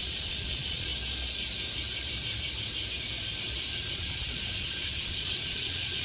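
Chorus of summer cicadas: a dense, high buzz that pulses steadily throughout.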